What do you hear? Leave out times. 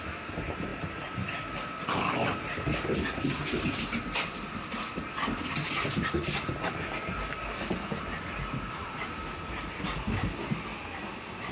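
Olde English Bulldogge puppy tearing around during a bout of zoomies.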